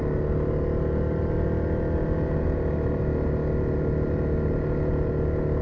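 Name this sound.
ATV engine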